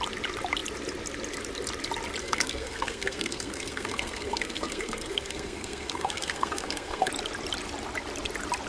moss garden, Studenice, Slovenija - soft green, water
Poljčane, Slovenia, 2 August 2015